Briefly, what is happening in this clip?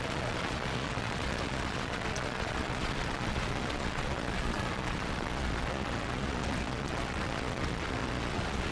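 Steady rain falling, an even hiss dotted with the ticks of single drops.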